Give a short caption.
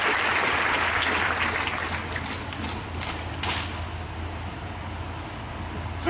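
Rifle drill handling: a string of sharp slaps and clicks as hands strike the rifles in unison.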